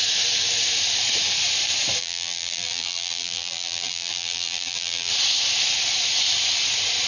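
Oil sizzling steadily in a pan as chopped onions and crumbled paneer fry, with a few brief scrapes of a metal slotted spoon.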